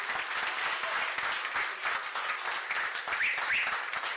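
Loud audience applause: many people clapping at once in a crowded room.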